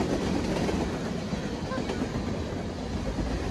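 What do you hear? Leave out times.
Covered hopper cars of a freight train rolling past close by.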